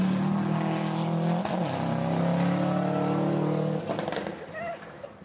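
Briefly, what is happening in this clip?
Rally car engine revving hard, its pitch climbing and dropping again and again through gear changes as it runs at stage speed.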